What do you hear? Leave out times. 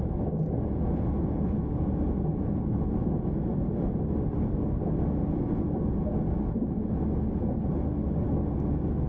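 Running noise inside a JR 313 series EMU motor car with a Toshiba IGBT VVVF drive: a loud, steady rumble of wheels on rail with a hum of constant-pitch tones, the train holding its speed.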